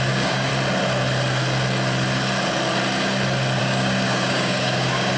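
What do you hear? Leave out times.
Antique Allis-Chalmers tractor engine running steadily under load as it pulls a weight-transfer sled down the dirt track.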